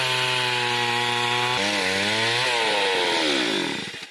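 Two-stroke petrol chainsaw running at full throttle while ripping lengthwise through a squared timber beam. The engine note holds steady, then about three seconds in the throttle is released and the revs fall away, dying out near the end.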